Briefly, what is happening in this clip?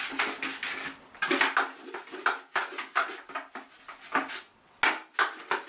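Plastic parts of a Henry vacuum cleaner handled and scrubbed in a bathtub: the plastic knocks and clatters many times against other parts and the tub.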